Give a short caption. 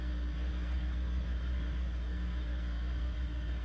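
Radical open-cockpit race car's engine idling steadily at about 1,800 rpm in first gear as the car rolls slowly to a stop.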